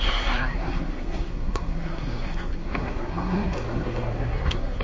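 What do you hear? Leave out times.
A person chewing food.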